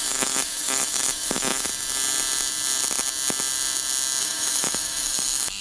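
AC TIG welding arc on aluminum buzzing steadily, with a few faint ticks. About five and a half seconds in, the sound drops abruptly to a quieter, steadier arc hum.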